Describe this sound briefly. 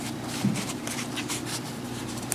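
Pages of a small paper instruction booklet being flipped by hand: a run of quick, papery flicks and rustles.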